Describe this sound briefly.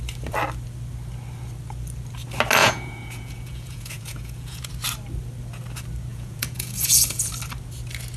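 Small handling sounds of insect pinning: scattered sharp metallic clicks of steel forceps and insect pins, and short rustles of the paper strips being pressed over the butterfly's wings on a spreading board.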